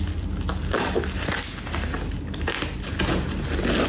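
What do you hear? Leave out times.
White packing sheet and bubble wrap being handled and crinkled by hand during an unboxing, a steady run of irregular crackles and small clicks.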